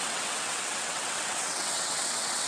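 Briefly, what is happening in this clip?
Floodwater of the Little River, swollen by days of heavy rain, pouring over The Sinks waterfall and through its rocky chute.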